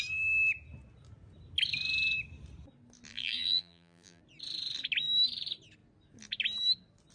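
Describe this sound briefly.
Ashy tailorbird singing: loud, clear short notes repeated in quick succession, each a quick downward sweep into a steady whistle.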